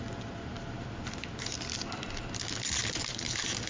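Foil trading-card pack wrapper crinkling in short bursts as it is handled and torn open by hand, starting a little past halfway.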